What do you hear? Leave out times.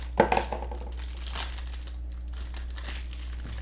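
Clear plastic wrapper of a trading-card pack crinkling as it is torn open and handled.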